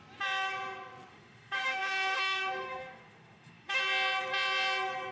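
Air horn of a Pakistan Railways GEU-40 diesel-electric locomotive sounding three blasts, a short one and then two longer ones, as the express train approaches.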